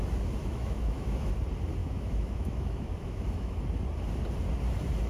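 Strong storm wind buffeting the microphone over heavy Lake Erie surf breaking on the shore: a loud, steady rush of wind and waves with a heavy low-end rumble from the wind on the mic.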